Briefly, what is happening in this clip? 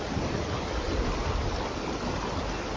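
Shallow rocky stream rushing and splashing over boulders, a steady, even rush of water.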